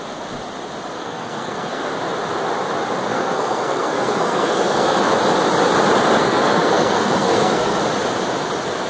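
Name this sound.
ocean waves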